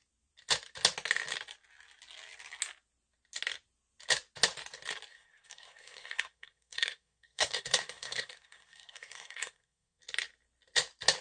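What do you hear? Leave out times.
Plastic toy gumball machine worked by hand: coins clinking, the plastic lever clicking and gumballs rattling down the plastic spiral chute.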